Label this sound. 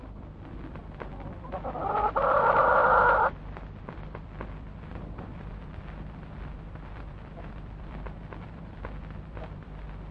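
rooster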